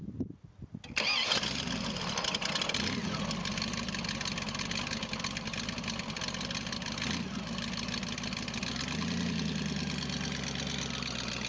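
Big-engined custom motorcycle cranked over by its starter, catching about half a second in and then idling loudly. The revs rise and fall briefly a couple of times, and the sound fades as the bike pulls away.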